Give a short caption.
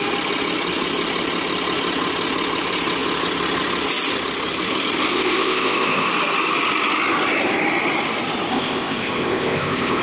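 City transit buses running in street traffic with a steady engine drone.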